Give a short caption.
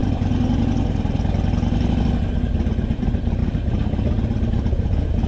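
Motorcycle engine heard from the rider's seat.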